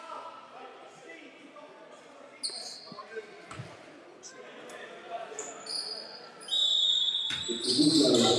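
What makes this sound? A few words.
buzzer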